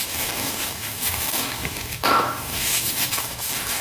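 Shop towel rubbing and handling around a motorcycle's greasy splined kickstart shaft, with a single short metallic clink about two seconds in.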